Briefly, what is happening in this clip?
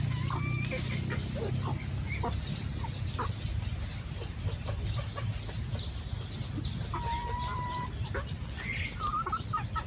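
Chickens clucking on and off in short scattered calls, over a steady background of fine high chirping ticks.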